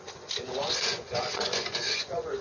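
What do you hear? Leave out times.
Small plastic model kit parts being handled and fitted: a scattering of light plastic clicks and rustles.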